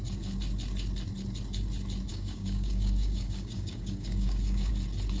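Paintbrush stirring paint round a palette well, a soft quick scratching of small strokes, over a steady low hum.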